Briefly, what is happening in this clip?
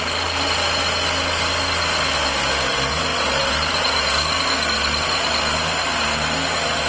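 John Deere 6200 tractor's four-cylinder diesel engine running steadily as the tractor drives at low speed.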